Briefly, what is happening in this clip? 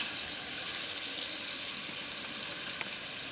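Vegetables sizzling as they are stir-fried in a steel wok, a steady hiss with a few clicks and knocks.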